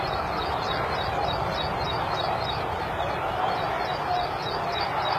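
Open-air rural ambience: a steady low hiss of outdoor background noise, with faint, rapidly repeated high chirps running through it.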